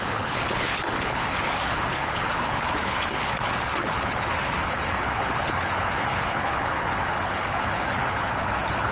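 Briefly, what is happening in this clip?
Mountain bike tyres rolling and skidding over a dirt trail covered in dry leaves as riders pass the camera, with a few short louder rushes as a bike comes close, over a steady outdoor hiss.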